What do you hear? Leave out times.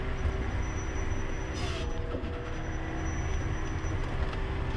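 Firewood processor's engine and hydraulics running steadily, heard from inside the operator's cab, with wood cracking as logs are cut and split.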